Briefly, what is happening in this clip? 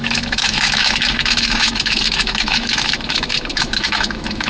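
Rapid, irregular clicking and tapping over a steady low hum in a vehicle cabin.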